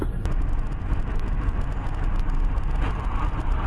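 Steady road and engine noise of a car driving at highway speed, heard from inside the cabin through a dashcam; the sound changes and gets slightly louder about half a second in.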